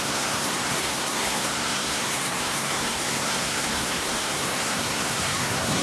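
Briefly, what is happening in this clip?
Heavy rain pouring down, a steady, even hiss of rain falling on surfaces.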